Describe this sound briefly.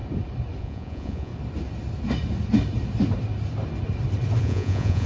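Regional push-pull train of Vivalto double-deck coaches, pushed by an E464 electric locomotive, running into the platform.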